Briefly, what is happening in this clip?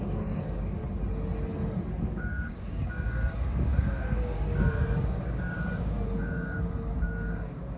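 Diesel engines of heavy snow-clearing machines running steadily, with reversing alarms beeping.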